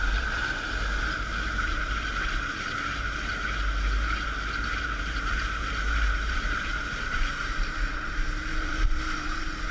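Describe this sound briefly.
Work boat's engine running steadily at sea.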